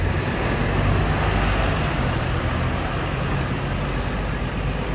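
Double-decker bus passing close and pulling away, its engine a steady low rumble over tyre and traffic noise, growing fainter near the end as it drives off.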